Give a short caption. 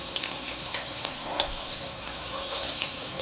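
Floured dried squid strips deep-frying in hot oil in a pan, a steady sizzle. A few sharp clicks of a mesh strainer against the pan as the strips are lifted out.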